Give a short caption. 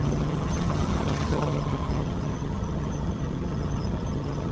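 Off-road 4x4's engine running under load as it drives along a rough, wet track.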